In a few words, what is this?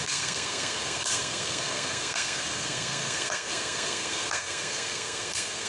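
chopping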